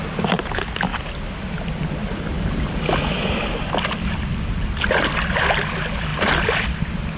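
Shallow sea water washing around a wading angler, with wind on the microphone. A sharp click about half a second in and scattered clicks and rustles later come from handling the hook, live shrimp bait and fishing pliers.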